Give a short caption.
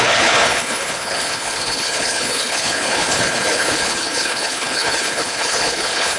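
A table saw runs with its blade raised into a jig. It shaves a wooden leg blank round as the blank is turned by hand over the spinning blade, giving a steady whine with continuous scraping of wood.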